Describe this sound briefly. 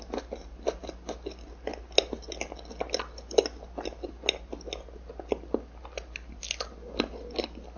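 Close-miked chewing of a soft, cream-filled blueberry yogurt roll cake, starting with a bite: wet, sticky mouth sounds with many short clicks, over a steady low hum.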